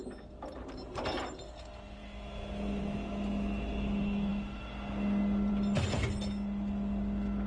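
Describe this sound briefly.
Steel tie-down chains clanking and rattling as they are gathered up and dropped into a truck's storage box.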